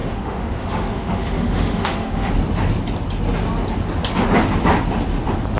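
Docklands Light Railway train running along elevated track, heard from inside the car: a steady low rumble of wheels on rails with scattered clicks and knocks, busiest about three and a half to four and a half seconds in.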